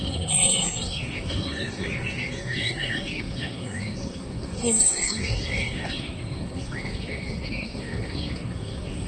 Soundscapes > Nature
common birds in britany spring countryside 2
Birds from june 2023, in the afternoon just after a rain. Robin (rouge gorge), blackcap (fauvette a tete noire), blackbird (merle), wren (troglodyte mignon) commun chiffchaff (pouillot véloce), wood pigeon (pigeon ramier), chaffinch (pinson), moineau (sparrow)...according to Merlin Bird Id.
bird, birds, birdsong, Britany, countryside, field-recording, France, nature, plane, robin, spring